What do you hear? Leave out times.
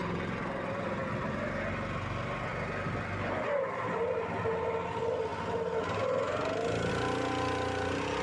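Small single-cylinder Honda GX petrol engine driving a boat's long-shaft propeller, running steadily.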